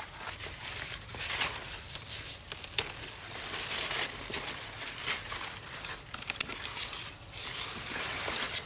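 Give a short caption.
Rustling and crackling of leaves and plant stems being handled, with many sharp snaps and clicks.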